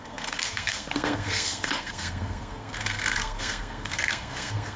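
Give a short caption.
Scissors cutting through a paper sleeve pattern: uneven runs of short, sharp snips with a couple of brief pauses.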